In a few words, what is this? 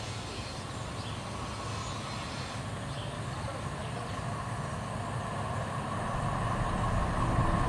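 rumble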